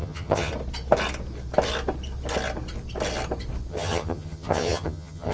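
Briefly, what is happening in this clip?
Ratchet wrench clicking as its 9/16 socket backs off a riding mower's blade nut, a steady run of short repeated ratcheting strokes.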